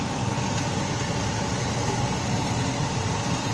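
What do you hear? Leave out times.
Red chilli paste frying in oil in a nonstick pan on high heat: a steady sizzle over a constant hum with a faint tone in it.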